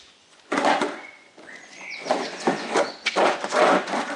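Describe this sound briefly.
Skateboard on asphalt, pushed off and ridden: several rough bursts of wheel and foot noise.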